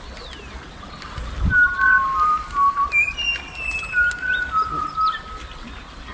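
A bird singing: a run of clear whistled notes at a few steady pitches, in two phrases about two seconds long, with a low rumble underneath.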